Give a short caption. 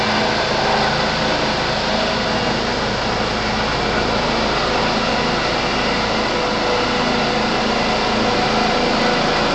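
Helicopter flying close by.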